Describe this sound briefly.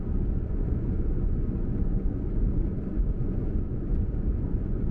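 Car driving at steady speed: constant low road noise with no change in pitch or level.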